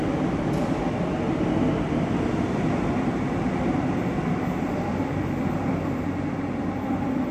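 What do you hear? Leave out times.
Madrid Metro train running out of an underground station, a steady rumble of wheels and motors echoing along the platform.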